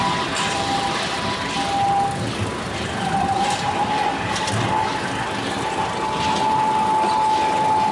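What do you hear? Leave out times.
Outdoor plaza ambience by a running generator and a crew taking down tents.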